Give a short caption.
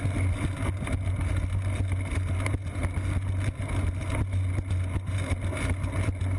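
Loud, steady rumble of wind and road vibration picked up by a seat-post mounted GoPro action camera as the bicycle rolls along a concrete path.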